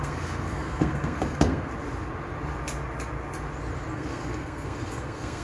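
Handling noise of a handheld phone being carried and panned: a steady low rumble with scattered light clicks and taps, and two louder knocks between one and two seconds in.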